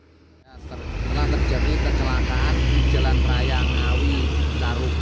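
Road traffic rumbling past close by, a loud low rumble of heavy vehicles that swells in about half a second in and then holds steady, with people's voices over it.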